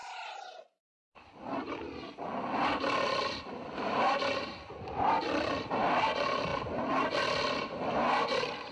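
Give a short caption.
Anteater sounds.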